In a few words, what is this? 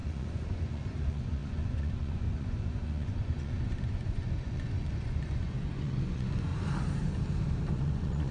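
freight train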